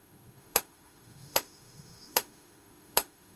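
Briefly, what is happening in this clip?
A hammer strikes the top of a grounding rod to drive it into wet ground.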